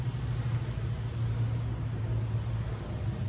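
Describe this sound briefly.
Steady high-pitched chorus of crickets, over a low steady rumble.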